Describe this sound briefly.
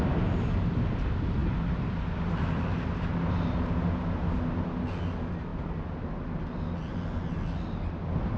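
City street traffic: a vehicle engine running steadily close by, its low hum over the general noise of traffic, with a few faint clicks.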